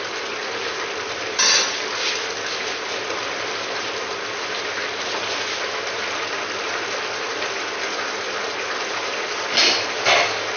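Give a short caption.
Thick masala gravy with paneer and mushrooms sizzling steadily in a metal pan over heat turned up a little.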